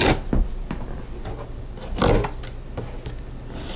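Cardboard shipping box being cut open with a knife: the blade slits the packing tape and scrapes across the cardboard in a few short bursts, the loudest about two seconds in.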